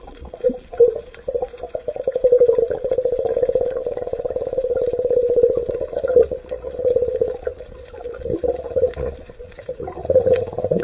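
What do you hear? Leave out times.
Muffled underwater sound picked up by a submerged camera: a steady hum.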